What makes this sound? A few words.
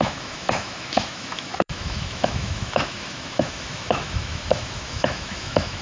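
cleaver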